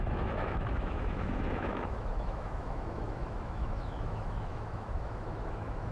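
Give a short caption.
Bell UH-1 Huey helicopter flying over: the rhythmic beat of its two-blade main rotor and the run of its turbine engine, loud as it passes close overhead.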